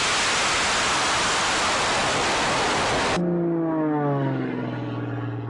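A loud, steady rushing roar, which cuts off suddenly about three seconds in. Then a single-engine propeller aerobatic plane, a Zivko Edge 540, flies past: its engine pitch falls as it goes by and settles into a steady, fading drone.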